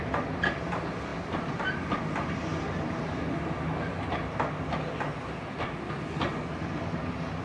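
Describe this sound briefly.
BR Class 14 diesel-hydraulic shunter with a Paxman Ventura V6 diesel engine, approaching and passing close by under power.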